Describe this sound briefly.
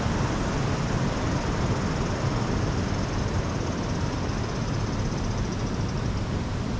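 Waterfall pouring onto rock: a steady, even rushing of water.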